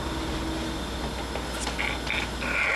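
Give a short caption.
A bottle cap skidding and clattering across the floor in short bursts, again and again, as it is tossed and batted back and forth. There are a few single sharp clicks among the longer scraping runs.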